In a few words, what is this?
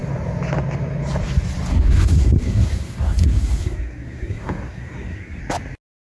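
handling noise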